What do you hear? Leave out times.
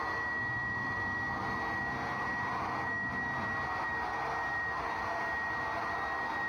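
Handheld hair dryer running steadily on a wet cat's thick fur.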